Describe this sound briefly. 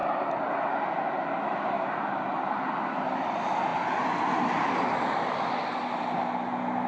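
A car on the road approaching and passing.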